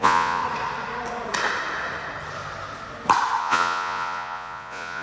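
Pickleball paddles hitting the hard plastic ball during a rally: four sharp pops, each echoing briefly in a large indoor hall.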